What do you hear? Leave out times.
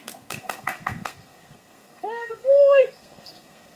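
Dog barking several times.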